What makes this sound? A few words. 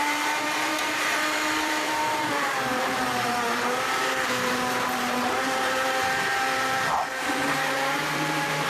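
vacuum cleaner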